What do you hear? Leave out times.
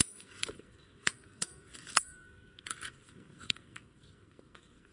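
Valve stem seal installer, a metal sleeve on a rod, clinking against the valve stem as a new valve stem seal is pressed down onto the valve guide.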